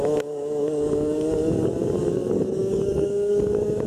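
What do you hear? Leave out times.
Rotax Senior Max 125cc single-cylinder two-stroke kart engine heard onboard at racing speed, its pitch falling off the throttle into corners and climbing again as it pulls out and down the straights, several times over.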